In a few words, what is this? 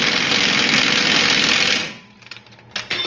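impact wrench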